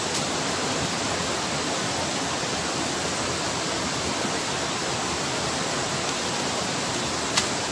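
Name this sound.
rapids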